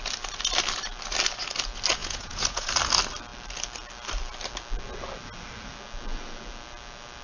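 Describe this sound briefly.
The crimped foil wrapper of a 2022 Bowman Jumbo baseball card pack being torn open by hand and crinkled, in several crackly spells.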